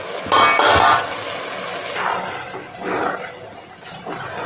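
Two ringing metal clanks of cookware about half a second in, then soft, irregular scraping as a silicone spatula stirs thick cooking grated-carrot halwa in a metal pan.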